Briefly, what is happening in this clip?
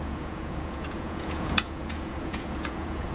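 7.62×39 mm cartridges being thumbed one at a time into an AK-47 magazine, each round snapping into place with a sharp metallic click.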